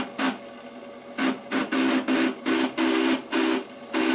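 Drill press bit cutting into the hole of a wooden block, heard as about a dozen short bursts of whirring cut with brief quiet gaps between them.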